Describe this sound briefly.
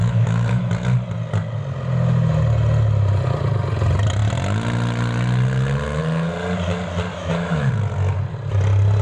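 Sonalika DI 22 compact tractor's diesel engine running while working a field with a harrow.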